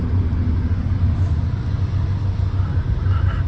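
Steady low rumble of a vehicle's engine and road noise heard from inside the passenger cabin, starting a moment in.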